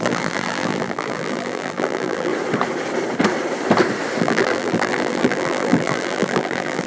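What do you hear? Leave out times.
Alpine slide sled running down its track: a steady rushing rumble with frequent sharp clacks and knocks.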